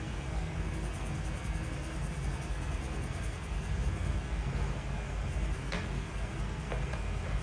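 Steady hiss and low hum, with four light, sharp clicks in the last few seconds, the first the loudest.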